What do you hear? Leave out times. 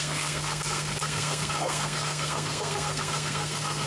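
Flat-coated retriever bitch panting quickly and evenly beside her nursing puppies.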